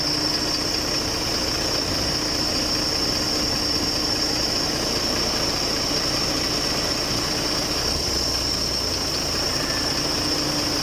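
Crane truck engine running steadily while its boom hoists a pole-mount transformer, with a steady high-pitched whine over it and a faint hum that drops out partway through.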